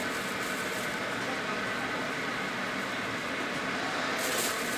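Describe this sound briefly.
Steady machine din from automatic fish cake making machinery, with a few brief plastic rustles and a click as fish cakes are handled and bagged.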